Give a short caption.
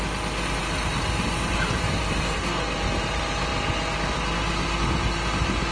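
Scania 124G hooklift truck's straight-six diesel running while its hydraulic hook arm is worked.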